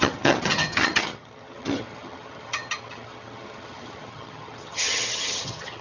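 A plastic grater being handled against a ceramic bowl: a quick run of clattering knocks and scrapes at the start, two single knocks a little later, then one short hissing scrape near the end as the grater is laid across the bowl.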